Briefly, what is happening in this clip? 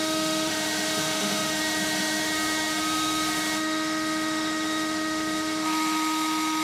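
Sandblasting cabinet switched on.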